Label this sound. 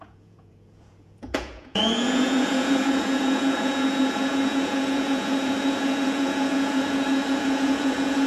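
stand mixer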